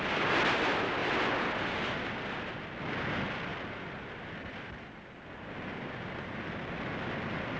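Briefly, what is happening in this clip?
Surf washing in swells.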